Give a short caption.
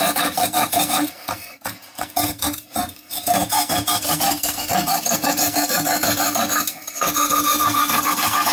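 Victorinox Trailmaster pocketknife saw blade cutting dry pine with back-and-forth strokes. A few single strokes come first.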